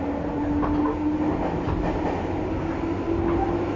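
Onboard running sound of a JR East 205-series electric train car, its MT61 traction motors under field-added excitation control giving a steady hum whose pitch rises slowly, over the rumble of the wheels on the rails.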